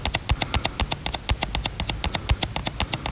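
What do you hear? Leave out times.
A fingertip tapping rapidly and repeatedly on a phone's touchscreen.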